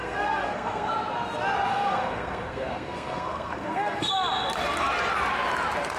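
Several voices shouting and calling in a large echoing hall, and about four seconds in, a short, sharp blast of a referee's whistle that stops the wrestling.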